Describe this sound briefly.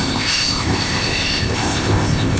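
Freight train of tank cars and covered hoppers rolling past at close range: a steady rumble and rush of steel wheels on rail.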